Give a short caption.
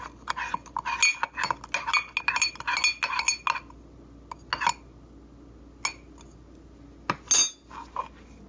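Metal spoon stirring batter in a ceramic mug, clinking and scraping against the mug's sides.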